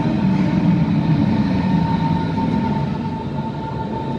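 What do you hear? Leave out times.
Berlin S-Bahn electric train passing close by: steady rolling and rail noise with several whining motor tones that slide slowly down in pitch.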